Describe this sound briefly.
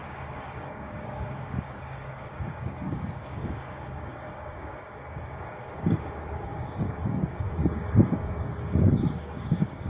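Outdoor ambience with irregular low rumbles of wind on the microphone and short, faint high chirps scattered throughout.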